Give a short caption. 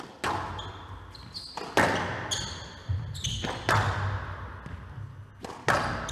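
A squash rally.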